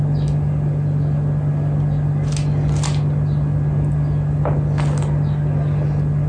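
A metal bench scraper pressing down through soft dough onto a baking tray, giving a few faint taps and scrapes about two and a half and four and a half seconds in, over a steady low hum.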